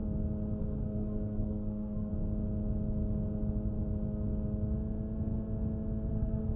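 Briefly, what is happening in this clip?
Model aircraft's motor and propeller running with a steady hum.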